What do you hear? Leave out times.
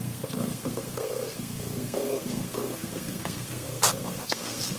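Domestic cat purring: a faint, steady low rumble.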